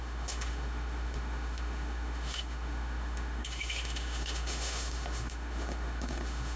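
A small plastic surprise-egg capsule and its paper insert being handled up close: scattered light clicks of plastic, and a stretch of paper crinkling about three and a half to five and a half seconds in. A steady low hum runs underneath.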